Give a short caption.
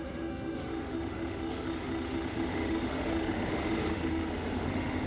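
Class 295 diesel-hydraulic shunting locomotive running light as it runs around its train, its diesel engine running steadily.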